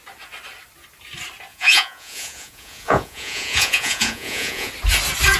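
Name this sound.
hammer tap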